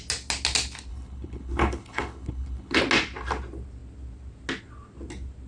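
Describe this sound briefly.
Plastic toy cutlery (spoons, forks and knives) clicking and tapping as the pieces are handled and set down one by one on a table.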